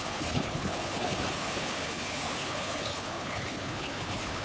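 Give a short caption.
Steady seaside ambience: the hiss of wind and small waves washing over a rocky shore.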